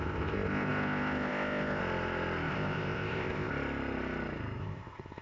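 Honda TRX quad's single-cylinder engine revving up about half a second in and pulling steadily through the snow, then dropping back near the end to an idle with an even putter.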